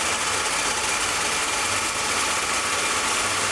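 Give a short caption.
Metal lathe running with an alloy car rim spinning in its chuck while the cutting tool re-turns the rim's face: a steady, loud machining noise with a faint high whine over a low hum.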